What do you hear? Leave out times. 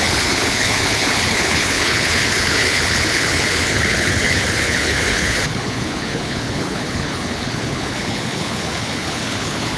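Waterfall pouring down rock into a creek pool, a steady rush of water.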